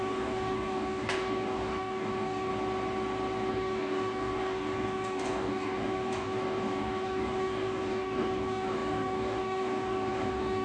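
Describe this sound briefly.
TIG welder running with a steady hum while a steel bolt is tacked and welded to a clamp, broken by sharp snaps as the arc is struck.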